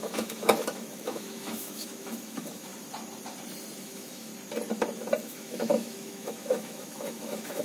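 Light, scattered clicks and taps of parts and cables being handled inside a spectrophotometer's housing, with a sharper click about half a second in and a cluster of small taps later on.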